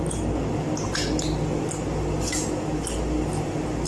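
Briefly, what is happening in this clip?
Eating by hand.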